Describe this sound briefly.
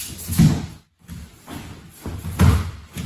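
Judoka moving on tatami mats.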